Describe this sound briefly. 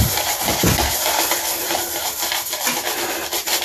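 West Coast Shaving two-tone shaving brush scrubbing lather onto a bare scalp.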